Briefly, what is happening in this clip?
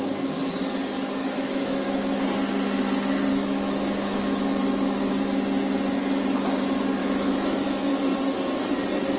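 Machinery running steadily: a continuous whir with a low hum and a high whine.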